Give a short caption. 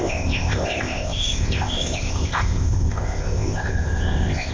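Birds chirping in quick, short, repeated calls over a steady high insect drone.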